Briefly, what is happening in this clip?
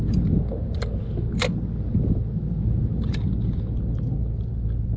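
Steady low rumble of wind on the microphone.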